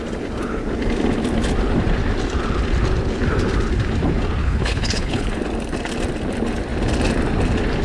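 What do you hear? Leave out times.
Wind rushing over the GoPro's microphone and mountain bike tyres rolling on a dirt trail during a descent, with scattered knocks and rattles from the bike over the ground.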